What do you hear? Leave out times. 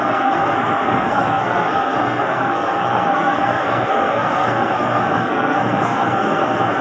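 A steady machine noise: an even hiss with a constant mid-pitched whine over a low hum, unchanging.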